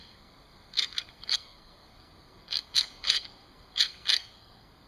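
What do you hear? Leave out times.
A deer-hunting rattle bag kneaded between the hands: bursts of sharp, dry clicking and clattering in irregular clusters. It imitates bucks rubbing and sparring their antlers, worked gently as early-season rattling.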